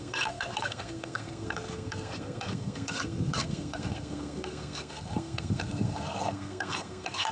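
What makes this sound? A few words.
stirring spoon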